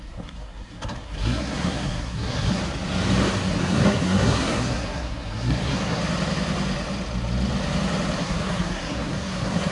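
GAZ-66 army truck's V8 petrol engine running and revving as the truck drives off, getting louder about one and a half seconds in, with the engine note rising and falling.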